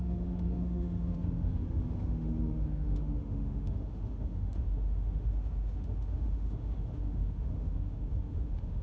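Vehicle engine and road noise heard from inside the cabin while driving: a steady low rumble, with a droning engine note that eases off about three and a half seconds in.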